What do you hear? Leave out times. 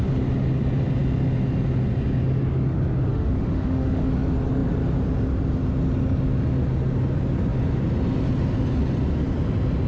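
Steady drone of a small propeller jump plane's engine and propeller, heard from inside the cabin while the plane takes off and climbs.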